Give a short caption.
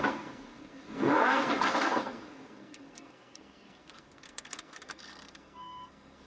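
Lamborghini Huracán's V10 engine heard from inside the cabin.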